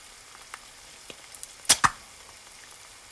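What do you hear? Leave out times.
An egg frying in a pan: a steady sizzle with sharp pops and crackles at irregular intervals, a few of them much louder.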